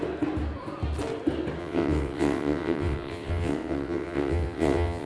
Helios Theatre, Hamm, Germany - Yemi Ojo warm-up jam...
… we are with a group of young people in the beautiful attic Café above Helios Theatre… a workshop organized by FUgE with Marcos da Costa Melo leading it… it’s break time… Yemi Ojo, supported by his son Leon get a jamming session going on the drums…